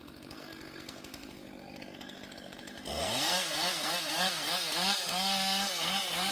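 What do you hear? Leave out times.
Chainsaw cutting into the base of a standing redwood trunk during felling.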